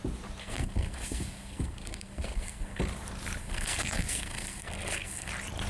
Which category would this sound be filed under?
Sound effects > Animals